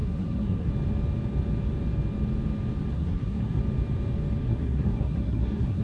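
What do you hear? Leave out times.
Steady cabin noise inside a jet airliner on approach to land: a low rumble of engines and airflow over the wing, with a faint steady whine on top.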